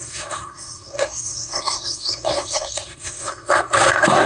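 A bird chirping in a quick run of short, high, falling notes, then near the end a loud scrape and rustle as a plastic broom holder is slid out of its cardboard box.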